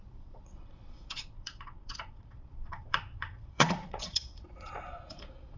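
Irregular light clicks and taps of a screwdriver working a mounting screw in a safe door, with one sharper click about four seconds in. The screw is spinning in its hole instead of backing out.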